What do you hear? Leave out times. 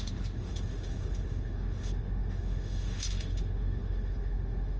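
Clothing rustling, with scattered small clicks and knocks, as a person pulls on cargo pants and stands up in a cramped truck sleeper cab.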